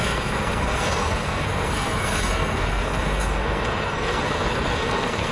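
Scania truck's diesel engine running steadily at low revs.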